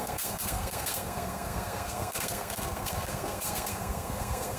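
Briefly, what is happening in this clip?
Metal kitchen tongs clicking and scraping on a foil-lined oven tray as chicken wings are turned, a dozen or so sharp clicks, some in quick pairs. Underneath runs a steady low hum.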